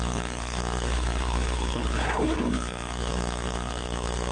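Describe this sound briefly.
A steady electrical hum from a poor VHS-to-disc transfer runs under everything. About a dozen short knocks and scuffles from the film's fist fight rise over it.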